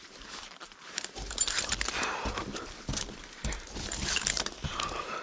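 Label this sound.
climbing spurs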